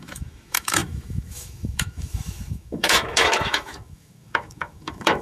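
Remington 700 bolt action being worked by hand after a shot: a string of short metallic clicks and clacks as the bolt is lifted, drawn back and pushed home, with a brief rustling scrape about three seconds in.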